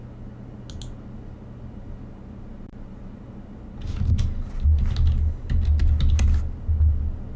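Typing on a computer keyboard: a quick run of keystrokes with dull low thuds, starting about halfway through and stopping shortly before the end, entering a login password. A faint single click comes about half a second in.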